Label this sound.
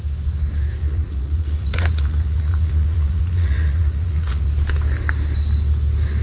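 insects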